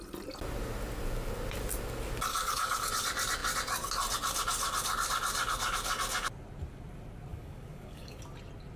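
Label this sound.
water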